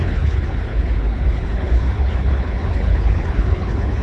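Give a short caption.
TasRail diesel-electric freight locomotive hauling an empty cement train past, its engine giving a steady low rumble under the noise of the wagons rolling along the rails.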